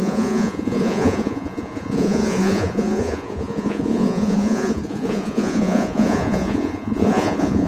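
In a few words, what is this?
dirt bike engine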